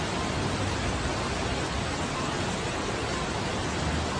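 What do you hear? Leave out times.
Steady, even rushing hiss of heavy rain and floodwater pouring down a street.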